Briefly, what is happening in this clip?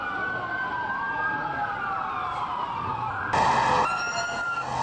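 Several emergency-vehicle sirens wailing at once, their rising and falling tones overlapping.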